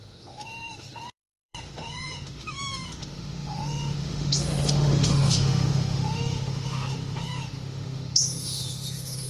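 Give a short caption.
Infant long-tailed macaque crying.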